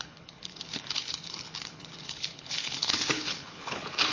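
Clear plastic bag and foil firecracker packets crinkling and rustling as they are handled, a dense crackle that swells around two and a half seconds in and again near the end.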